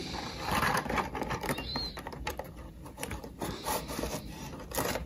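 A Hot Wheels three-pack blister card being handled and pried open by hand: its cardboard backing and plastic blister make a run of scratches, scrapes and small clicks.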